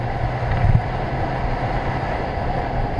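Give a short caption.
Yamaha FJR1300 inline-four motorcycle engine under way, heard from a camera mounted on the bike, with wind and road noise.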